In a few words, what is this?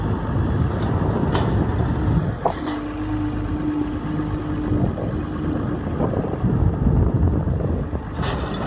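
tractor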